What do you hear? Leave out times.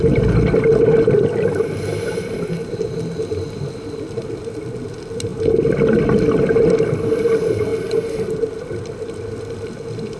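Scuba breathing heard underwater through a regulator.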